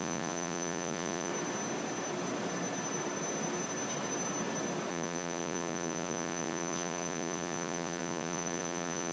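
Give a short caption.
Steady industrial machinery noise from a running induction billet-heating line.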